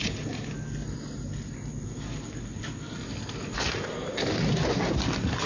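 Handling noise: fabric rustling and brushing against a handheld phone's microphone. It stays faint for about four seconds, then a knock is followed by about a second of scuffing and rustling.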